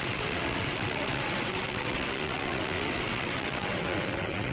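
Steady rolling hum of model trains running on a large layout, mixed with the even background noise of the exhibition hall.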